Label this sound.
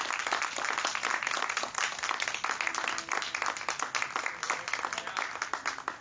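applause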